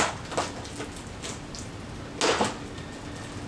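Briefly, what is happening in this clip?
Handling noise.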